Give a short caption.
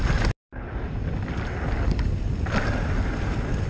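Riding noise from an e-mountain bike on a dirt singletrack: wind buffeting the action-camera microphone over the rumble and rattle of the tyres and bike on the trail.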